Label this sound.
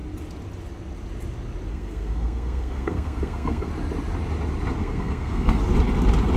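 train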